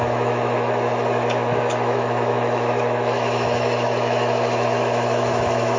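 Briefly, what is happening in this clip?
Mini metal lathe running at about 750 rpm with a steady motor hum and whine while a drill in the tailstock chuck is fed into the spinning workpiece.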